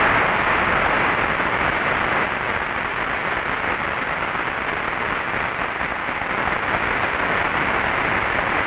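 Large theatre audience applauding steadily, loudest near the start.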